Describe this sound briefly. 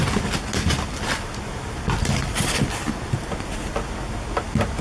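Irregular clicks and taps of BNC video cable connectors being pushed onto and twisted onto the sockets of a mobile DVR, with cables knocking against the unit.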